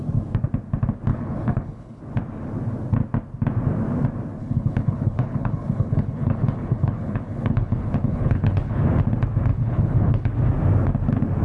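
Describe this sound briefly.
Fireworks going off in a dense, steady run of bangs and crackles, with a few brief lulls.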